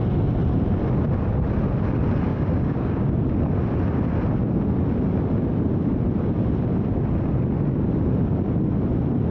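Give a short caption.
Steady, loud wind rushing over the microphone of a harness-mounted camera on a paraglider in flight, a deep even rumble with no engine.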